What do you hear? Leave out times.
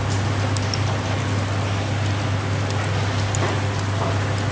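Open charcoal fire crackling and hissing under a kebab grill, many small pops over a steady hiss, with a steady low hum underneath.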